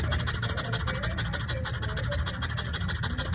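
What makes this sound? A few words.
dog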